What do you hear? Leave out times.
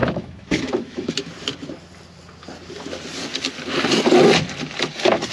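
Cardboard box and vinyl carry bag being handled as traction boards are slid out of their packaging.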